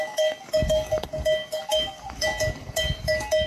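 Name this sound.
animal bell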